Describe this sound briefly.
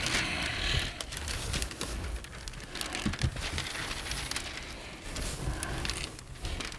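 Plastic window tint film being handled on a wet car window: faint, irregular crinkling and rustling with scattered small clicks.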